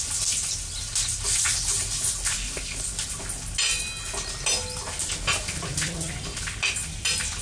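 Steel ladle stirring and scraping in a metal pan on a gas stove: scattered light clinks and scrapes, with one louder ringing clink about three and a half seconds in, over a low steady hum.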